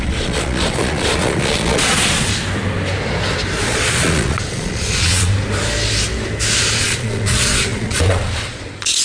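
Hands rubbing and pressing tape flat along a wrapped blade, giving a soft, uneven rustling. Near the end comes a short, louder scrape as a utility knife goes to work on the tape.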